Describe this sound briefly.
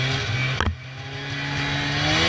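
Snowmobile engine running and revving up and down as it rides.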